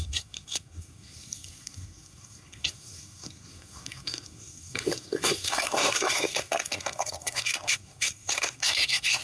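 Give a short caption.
A thin rod prodding and scraping inside a water-filled mud crab burrow, making wet, crunching scrapes in the mud.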